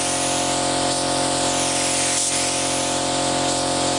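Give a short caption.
Steady spraying hiss.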